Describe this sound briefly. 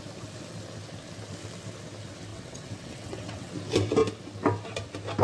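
A wok of fish curry cooking in a thin tomato-and-onion gravy with a steady bubbling, sizzling hiss.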